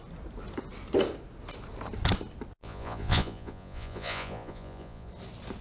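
Rope-access gear on a bosun's chair clinking as the technician moves on the rope: two sharp metallic clacks about a second apart, a softer knock before them and a rustle after.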